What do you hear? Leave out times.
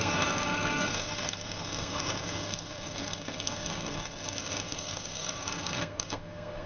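Stick-welding arc from an MMA 250A IGBT inverter welder at turned-down current: a few sharp crackles as the rod is scratched to strike.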